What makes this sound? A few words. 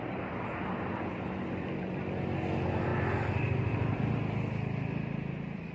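vehicle engine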